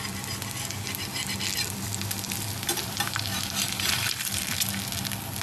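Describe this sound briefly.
Eggs frying in hot oil in a pan, a steady sizzle full of small crackles, over a low steady hum.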